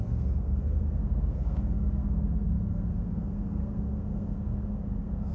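Car running and driving, heard from inside the cabin: a steady low rumble of engine and road noise.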